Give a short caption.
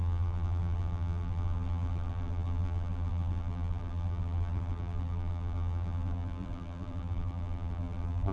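Case CX60C excavator's diesel engine running steadily while its boom and bucket work the soil.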